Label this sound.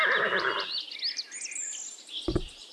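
animal call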